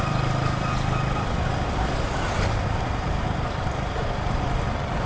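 Sport motorcycle's engine running as the bike rolls slowly along, a steady low rumble that loses its held hum about a second in.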